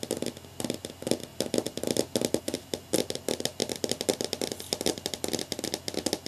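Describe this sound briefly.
Long fingernails tapping on a clear flat pane.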